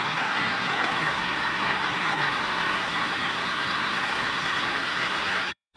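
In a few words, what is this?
food chopper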